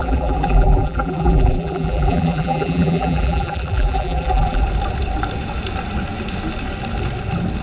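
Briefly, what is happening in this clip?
Underwater sound picked up by a diving camera: a steady, fluctuating low rumble with a faint constant hum over it.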